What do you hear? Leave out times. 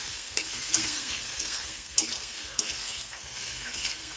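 Chicken pieces and onions sizzling in sauce in a wok, while a metal spatula stirs them, scraping and knocking against the pan in irregular strokes.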